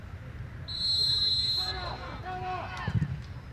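Referee's whistle: one steady blast of about a second, starting about half a second in, over field-level crowd noise, followed by faint distant shouts from players.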